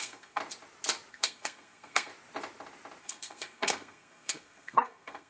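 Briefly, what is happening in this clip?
A puppy's claws tapping and scratching at a mirror and its frame in quick, irregular clicks.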